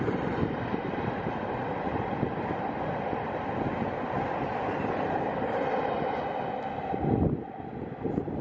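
ICE high-speed train passing at speed: a steady rushing of wheels on rail and air that starts suddenly and stops abruptly about seven and a half seconds in, leaving wind buffeting the microphone.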